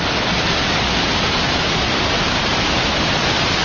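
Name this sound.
waterfall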